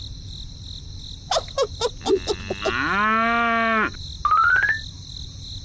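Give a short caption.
Steady high insect chirring.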